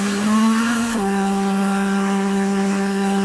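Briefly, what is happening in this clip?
Small 3-inch bench grinder running a fiber wheel with a steady whine.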